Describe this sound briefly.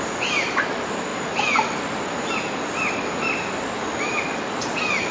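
Forest ambience: a steady high-pitched insect drone.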